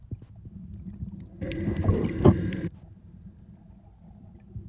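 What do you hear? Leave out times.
Muffled underwater sound picked up by a snorkeler's camera below the surface.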